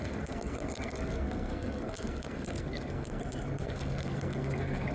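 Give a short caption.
Sulphur-crested cockatoos cracking sunflower seeds and rummaging through a tray of seed mix: a continuous patter of small cracks, crunches and rustles.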